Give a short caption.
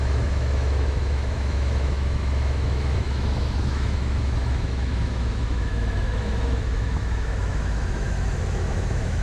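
Motorcycle riding along at a steady pace: a constant low engine rumble under road and wind noise.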